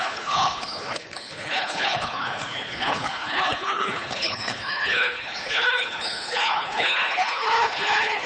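Basketball bouncing on a hardwood gym floor during play, with shouts and voices from players and spectators echoing in the large hall.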